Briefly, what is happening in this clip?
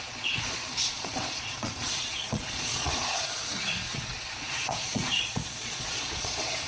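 Beef pieces sizzling steadily in a stone-coated frying pan, the gravy cooked down almost dry so the meat fries in its own oil. A wooden spatula stirs and scrapes through it, with irregular knocks against the pan.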